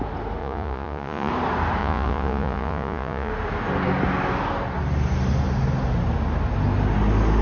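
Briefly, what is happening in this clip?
A car engine accelerating hard over street traffic noise.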